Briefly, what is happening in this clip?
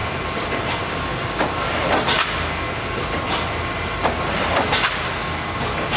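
Industrial machinery running.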